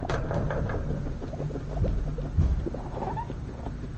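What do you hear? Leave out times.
Guinea pigs eating: rapid, irregular crunching and ticking as they chew a dry pellet-and-vegetable mix and hay, with rustling of hay and paper bedding.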